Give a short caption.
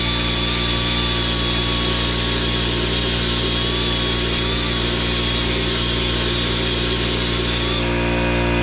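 Pneumatic die grinder whining at high speed as it grinds the cast-iron valve pocket of a Big Block Chevy oval port head, blending the bowl into the valve seat.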